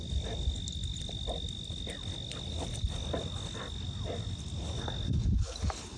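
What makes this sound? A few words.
insect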